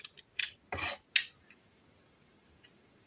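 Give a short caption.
Handling clicks and taps as a plastic toy train cattle wagon is unscrewed and taken apart by hand with a screwdriver: irregular small clicks of plastic parts and metal on plastic.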